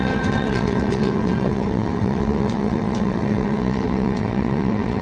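Cabin noise inside a Boeing 737 MAX slowing after landing: a steady rumble with a constant low hum.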